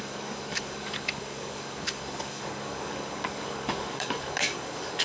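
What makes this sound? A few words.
handling clicks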